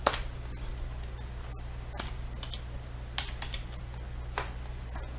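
Computer keyboard keystrokes: about half a dozen separate clicks spread out, over a steady low hum.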